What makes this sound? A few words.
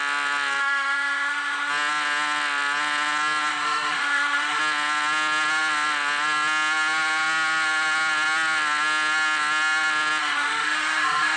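model engine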